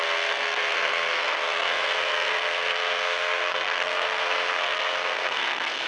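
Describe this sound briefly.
Royal Enfield Bullet's single-cylinder engine running at road speed, its note falling and rising several times as the throttle changes, under heavy wind and road noise.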